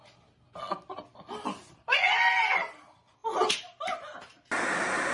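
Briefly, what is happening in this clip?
Two women squealing and laughing in short outbursts, with smacking mouth noises.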